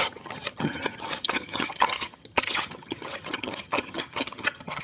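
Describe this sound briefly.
Close-miked biting and chewing of crispy fried breaded and battered fish: dense crackling crunches.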